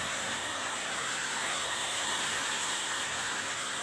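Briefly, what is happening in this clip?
Heavy rain driven by strong wind.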